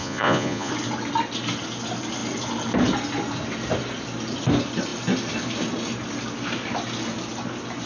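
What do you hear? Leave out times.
Kitchen tap running into a stainless steel sink as dishes are rinsed one at a time under the stream, with scattered clanks of a pan and a metal bowl against the sink.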